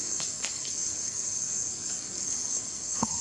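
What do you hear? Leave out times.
Steady, high-pitched, finely pulsing chorus of forest insects. Three brief, lower tones break through it, one early and two later on.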